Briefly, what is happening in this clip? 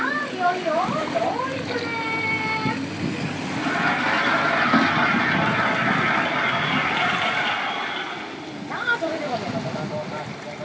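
People's voices chattering and exclaiming as the KABA amphibious bus climbs out of the lake onto land.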